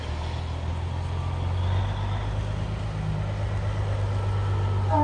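Diesel engine of a long-hood Peterbilt semi tractor running as the truck pulls slowly through a parking lot, a steady low rumble. A short horn toot sounds near the end.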